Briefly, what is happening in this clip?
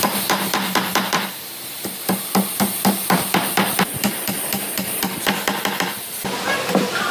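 Hammer blows on wood. After a stretch of scattered knocks and handling.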